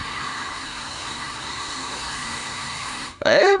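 A faint, quiet film-trailer soundtrack, then near the end a short loud voice cry whose pitch rises and then falls.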